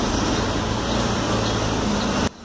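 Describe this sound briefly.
Diesel engine of a Mercedes-Benz OF-1721L city bus running under load.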